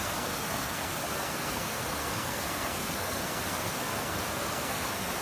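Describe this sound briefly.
South Fork Snoqualmie River in high flow after heavy rain, rushing over boulders. The water noise is a steady, unbroken rush.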